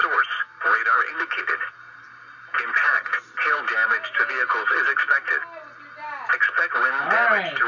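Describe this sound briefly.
NOAA Weather Radio broadcast voice reading a severe weather warning, sounding thin through a weather radio's small speaker.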